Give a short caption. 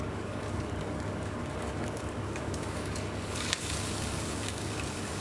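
French toast (egg-soaked baguette slices) sizzling in a frying pan: a steady hiss with small crackles and pops.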